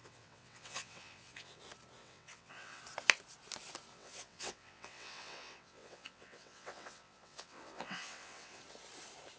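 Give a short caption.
Paper rustling and sliding as scrapbook pages and tucked-in cards are handled, with scattered light taps and clicks.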